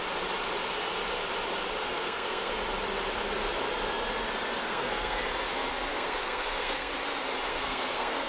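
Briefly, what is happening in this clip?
Boeing 777-200ER's twin jet engines running at low thrust as it taxis.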